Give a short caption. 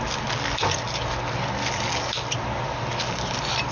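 Food being assembled by hand on a wooden cutting board: soft rustling of sliced onion, lettuce and laver sheets, and clicks of metal tongs setting down pieces of tonkatsu.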